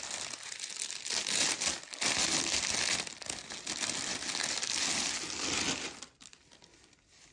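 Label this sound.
plastic bag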